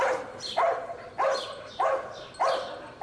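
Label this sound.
dog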